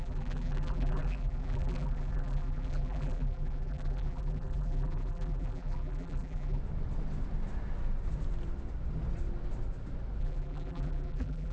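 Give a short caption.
A city bus driving, heard from the driver's cab: a steady low engine and road rumble.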